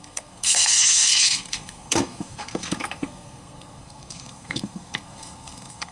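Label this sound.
cordless screwdriver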